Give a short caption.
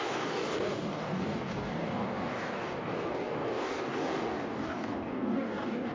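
Eurofighter Typhoon jet making a fast pass.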